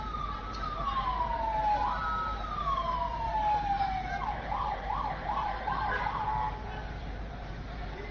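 An emergency vehicle siren: two slow wails, each rising quickly and then sliding slowly down, then switching to a fast yelp of rapid up-and-down sweeps about halfway through.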